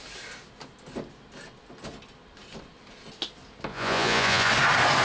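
Hands working on the Compaq ProLiant 3000 server's case: a few light clicks and taps, then, about three and a half seconds in, a louder sliding, scraping noise lasting about two seconds with a few clicks at its end.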